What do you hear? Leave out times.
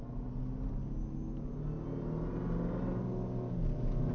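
Jeep Grand Cherokee Trackhawk's supercharged 6.2-litre V8, heard from inside the cabin, running and growing steadily louder.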